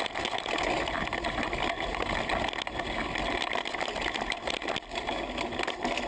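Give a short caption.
Mountain bike riding fast down a dirt trail: wind rushing over the action camera's microphone, tyres rolling on the dirt, and constant rattles and knocks from the bike over rough ground.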